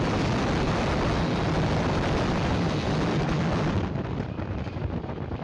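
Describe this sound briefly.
Auto rickshaw engine running as the rickshaw is driven.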